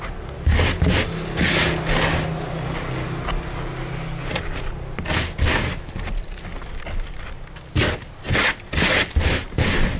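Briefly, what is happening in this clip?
Hands scooping and pressing dry, chaffy potting mix into a plastic pot around a plant's roots.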